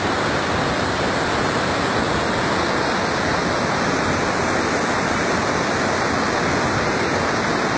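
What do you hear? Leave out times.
Waterfall and river rapids pouring over rocks: a steady rush of white water, even throughout.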